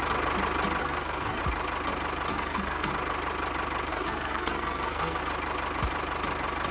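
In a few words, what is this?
tractor engine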